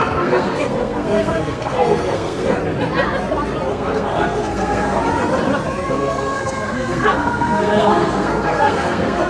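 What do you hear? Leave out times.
Several people talking at once in a room: steady, overlapping conversation with no single voice standing out.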